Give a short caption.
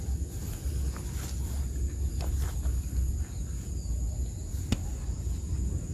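Insects trilling steadily in a high pitch, with scattered rustles and snaps of footsteps through dry rice stubble and grass, and a faint low rumble.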